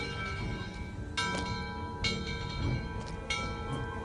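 Steam locomotive 630's bell ringing, four strikes about a second apart, each one ringing on as it fades, over the low rumble of the moving locomotive.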